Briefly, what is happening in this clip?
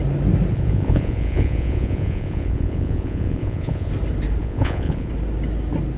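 Road traffic: a steady low engine hum from vehicles in slow-moving traffic.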